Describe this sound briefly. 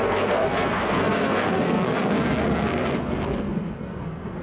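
F-16 Fighting Falcon jet engine noise as the fighter manoeuvres overhead: a deep, rough rumble with crackle.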